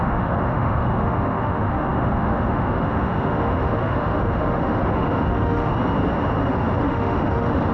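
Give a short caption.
Two-car light rail train rolling in and slowing to a stop at a station platform, its running noise steady.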